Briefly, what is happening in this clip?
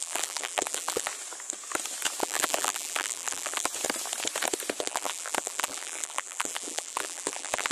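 Heavy rain pattering on foliage: a dense, uneven spatter of drop clicks over a steady high hiss.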